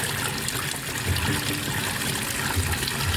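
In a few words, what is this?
water tap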